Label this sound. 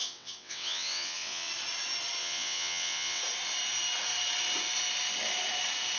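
hair clippers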